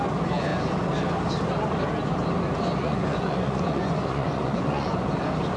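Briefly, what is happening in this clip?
Ferry's engine droning steadily under indistinct chatter of people on deck.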